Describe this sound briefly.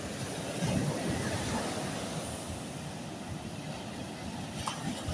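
Sea waves breaking and washing up a sandy beach.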